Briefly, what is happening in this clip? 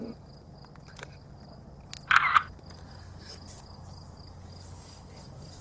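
Crickets chirping in a steady high pulsing trill.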